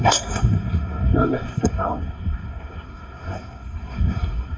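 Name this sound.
golf club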